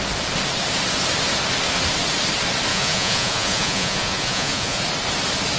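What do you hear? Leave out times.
Hurricane winds with driving rain.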